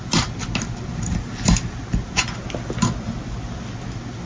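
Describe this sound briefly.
Scattered light clicks and taps of small steel parts as a Taurus 856 revolver's hand is worked into place against its spring and plunger.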